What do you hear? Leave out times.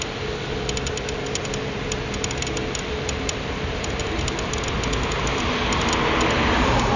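Ride noise on a Xiaomi Mi Pro 2 electric scooter: steady low wind and road rumble with a faint constant hum.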